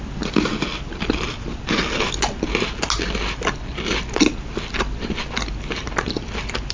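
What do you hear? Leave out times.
Close-miked biting and chewing of a crunchy KitKat chocolate wafer bar.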